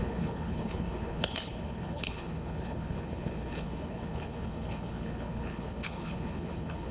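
Chewing a mouthful of raw carrot and cucumber: a few short, sharp crunches spaced a second or more apart, over a faint steady hum.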